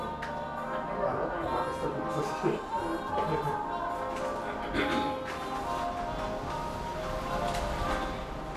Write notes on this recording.
only guest, left alone in a coffee bar on a slightly rainy afternoon, lady with red sweater went outside to take care of her things ...